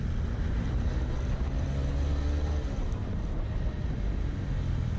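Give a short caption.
Motorcycle riding at speed through city traffic, its engine and road and wind noise steady and loud.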